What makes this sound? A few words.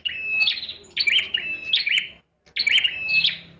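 prinia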